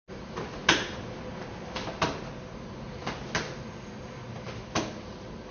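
Sharp slaps of a boxing glove meeting an open hand as jabs and crosses are parried, about eight in all, some in quick pairs, over a low steady room hum.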